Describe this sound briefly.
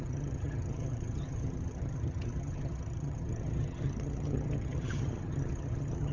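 Riding a bicycle on tarmac: a steady low rumble of wind buffeting the microphone, mixed with the hum of the tyres on the road.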